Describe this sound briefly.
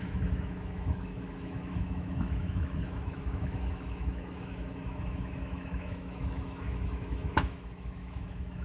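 Fishing boat's inboard engine running steadily under way, with a low rumble and a steady hum.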